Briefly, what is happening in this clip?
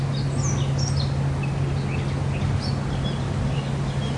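Outdoor waterside ambience: small birds chirping in clusters of quick, high, downward-sliding calls over an even rumble of wind or water noise.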